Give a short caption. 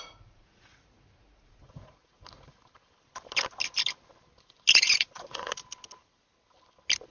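Hands pressing and gathering soft, sticky yeast dough around a cheese filling and rounding it into a ball: crackly, squishy handling noises in three short bursts.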